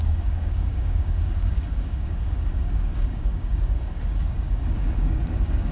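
Wind buffeting the microphone: a loud, steady low rumble, over a faint hiss of rain, with one sharp click just after the start.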